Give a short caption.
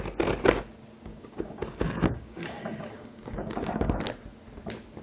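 Irregular knocks, clicks and rustling of objects being handled and shifted about, as someone hunts for a sharp tool to open a package.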